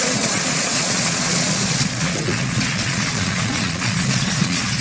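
Heavy rain and hail coming down in a storm, a steady rushing noise.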